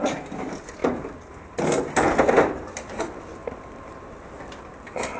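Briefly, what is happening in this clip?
Clattering and knocking of a tape library's metal robot rail and plastic cable carrier chain as they are pulled out of the rack.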